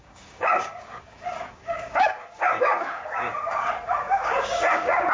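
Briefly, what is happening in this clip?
German Shepherd Dog barking repeatedly: a series of sharp barks at uneven intervals.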